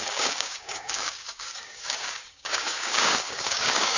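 Aluminium foil crinkling as it is folded and rolled up by hand. It goes quieter for a moment just past halfway, then crinkles again.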